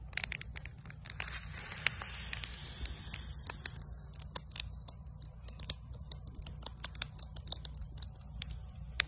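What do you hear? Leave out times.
Wood campfire crackling, with sharp, irregular pops over a low steady rumble.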